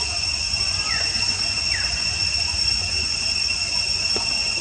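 Steady, high-pitched drone of an insect chorus, with two brief high calls that fall in pitch about one and two seconds in.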